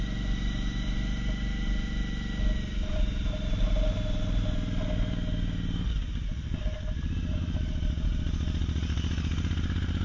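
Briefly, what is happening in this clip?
Motorcycle engine running under way on a twisty road, its revs rising and falling through the bends, with wind rushing past the rider's camera.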